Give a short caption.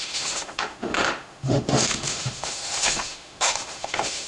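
Sheets of printed exam paper being handled and turned over.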